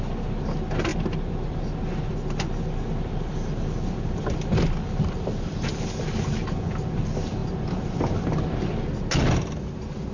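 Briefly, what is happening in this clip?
New Holland tracked excavator's diesel engine running steadily as it digs soil, with a few short knocks from the bucket and boom working.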